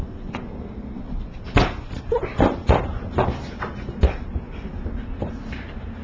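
A basketball bouncing on a hard floor: about six irregular thuds over some two and a half seconds, the first much the loudest, with light scuffling between and after.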